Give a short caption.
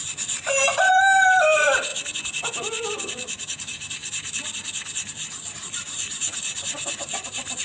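Steady scrubbing as a rusty metal motorcycle pedal is worked over by hand.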